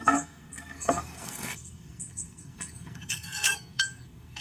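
Irregular light metallic clinks and clatter as a riding-mower cutting blade is handled and fitted back up under the mower deck.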